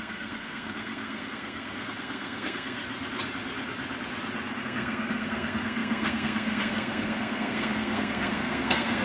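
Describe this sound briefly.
Ten-car ER9M electric multiple unit approaching and passing.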